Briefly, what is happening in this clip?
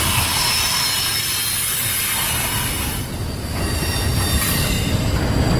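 Double-stack intermodal well cars of a Norfolk Southern freight train rolling past, the wheels squealing in several steady high tones over the continuous noise of wheels on rail. The level dips briefly a few times.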